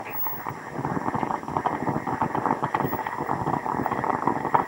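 Stovetop moka pot gurgling and sputtering on a gas burner, a fast irregular crackle that grows about a second in: the last coffee and steam are being forced up into the top chamber at the end of brewing.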